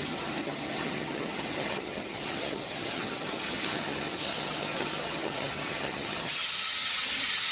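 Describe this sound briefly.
Steam-hauled train heard from a carriage window behind GWR Manor-class locomotive 7828 Norton Manor: a mix of running noise and steam.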